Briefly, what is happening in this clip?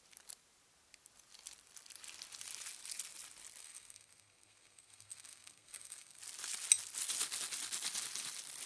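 Hands handling a sticky Oreo and cream cheese dough in a glass bowl and rolling it into balls.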